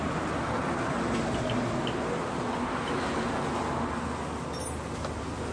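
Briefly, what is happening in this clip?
Steady low rumble of motor traffic.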